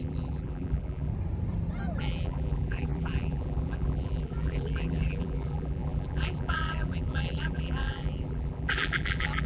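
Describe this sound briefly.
Steady low road and engine rumble inside a moving car's cabin, with voices talking over it at intervals.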